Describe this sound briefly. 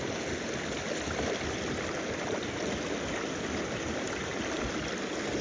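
Rocky river rushing over small cascades and rapids, a steady rush of water.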